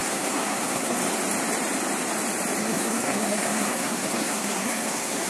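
Fast, turbulent mountain river rushing over rapids and riffles: a steady rush of water.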